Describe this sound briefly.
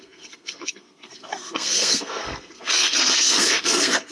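A person slurping and sucking meat off a cooked goat head and chewing, in several bursts of noisy mouth sounds.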